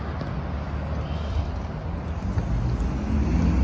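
Low rumble of road traffic, with a vehicle engine growing louder near the end.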